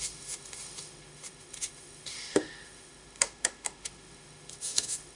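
Paper and cardstock being handled on a cutting mat: soft rustles with scattered sharp clicks and taps, and a brief louder rustle near the end as a glued paper triangle is slid and pressed into place.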